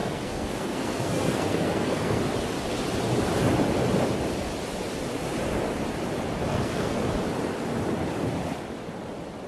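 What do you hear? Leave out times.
Sea surf with wind.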